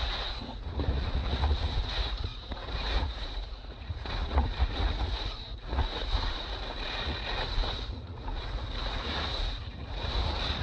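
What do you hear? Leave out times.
Wind rushing over the microphone while skiing downhill.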